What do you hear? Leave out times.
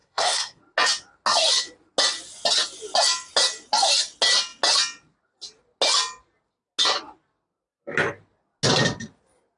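Metal spatula scraping food out of a wok onto a plate.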